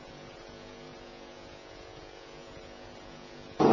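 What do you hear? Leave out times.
Steady electrical mains hum: a constant buzzing tone with no other sound over it.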